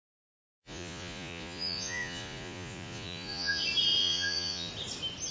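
Jungle ambience of birds chirping and whistling over a steady hiss, starting about a second in and fading out near the end.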